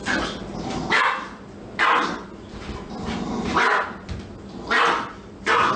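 Dog barking: five short, sharp barks, roughly a second apart.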